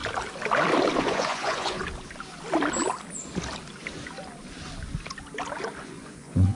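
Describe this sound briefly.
River water sloshing and splashing close to the microphone in irregular surges.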